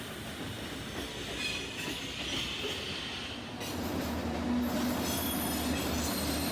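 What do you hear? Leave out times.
Freight trains passing close by: loaded wagons rolling over the rails.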